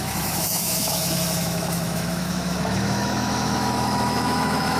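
TYM compact tractor's diesel engine running steadily. There is a short loud hiss about a second in, and the engine note shifts about three seconds in.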